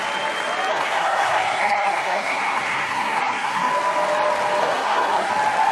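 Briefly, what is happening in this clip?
A concert audience applauding steadily throughout, with scattered voices calling out over the clapping.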